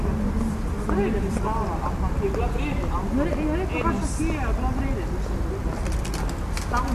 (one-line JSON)
{"title": "Magdalenski park, Slovenia - corners for one minute", "date": "2012-08-08 15:34:00", "description": "one minute for this corner - jezdarska ulica and žitna ulica", "latitude": "46.55", "longitude": "15.64", "altitude": "280", "timezone": "Europe/Ljubljana"}